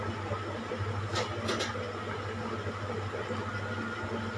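Steady electric hum of a running kitchen appliance, with a few short sharp clicks about one and a half seconds in.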